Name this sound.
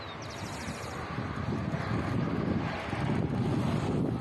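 wind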